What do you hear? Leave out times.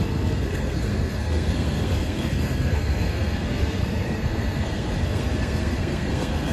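Norfolk Southern freight train rolling past with a steady, loud rumble of wheels on rail.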